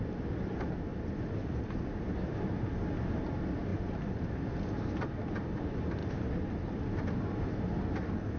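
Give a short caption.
Steady cabin noise of a Boeing 787-10 descending on approach: a dense, even rumble of engines and airflow heard inside the cabin from a window seat over the wing, with a few faint clicks.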